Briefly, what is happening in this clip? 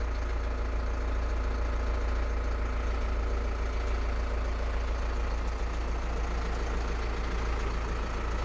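Zetor Forterra 150 HD tractor's four-cylinder diesel engine idling steadily, heard from inside the cab.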